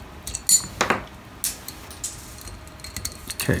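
Small metal clicks and clinks of pistol slide parts being handled and pressed into place during striker assembly. One sharp metallic click with a brief ring comes under a second in, followed by a few lighter taps.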